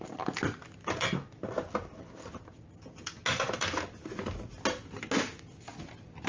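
Trading cards being handled and set down on a tabletop: a series of light taps, slides and rustles, with sharper clicks about three and five seconds in.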